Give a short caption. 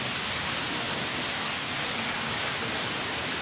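Water from a wall fountain spilling down a stone wall into a pool, making a steady hiss.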